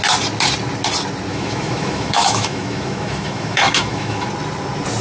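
Kitchenware clinking: a few sharp taps of a bowl and utensils against a cooking pot in the first second, then two more about two and a half and four seconds in, over a faint steady background.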